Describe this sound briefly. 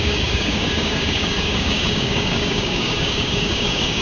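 Norfolk Southern manifest freight train's cars rolling past steadily: continuous wheel-on-rail noise from a long string of tank cars and covered hoppers.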